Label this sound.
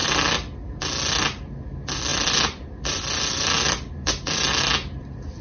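electric arc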